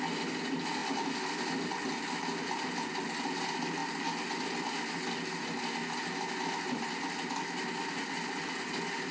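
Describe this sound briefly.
Electric countertop blender running, blending dates, milk and ice cubes into a milkshake with a loud, steady whir.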